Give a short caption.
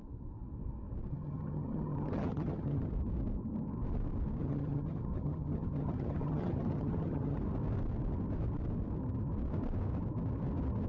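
Thousands of burning safety-match heads venting through the narrow neck of a canister, making a loud, steady rushing hiss like a smoke fountain.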